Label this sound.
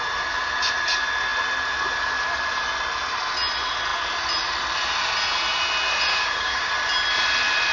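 model train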